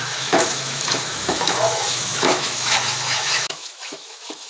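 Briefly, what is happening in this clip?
Metal spoon stirring and scraping thick semolina halwa around an aluminium frying pan over a steady frying sizzle.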